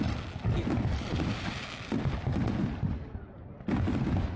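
Fireworks display: a dense run of overlapping booms and crackling bursts. It thins out about three seconds in, then picks up with a fresh volley about four seconds in.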